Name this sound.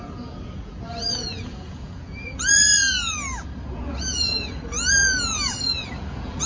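kitten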